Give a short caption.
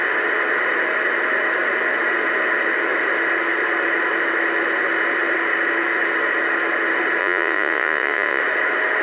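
Uniden Bearcat CB radio receiving on channel 19 AM, its speaker giving out a steady hiss of static.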